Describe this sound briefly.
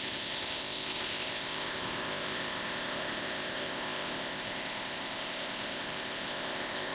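Small twin-cylinder double-acting oscillating engine running fast on compressed air: a rapid, even exhaust chatter with air hiss.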